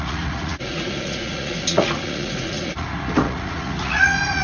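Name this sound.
cat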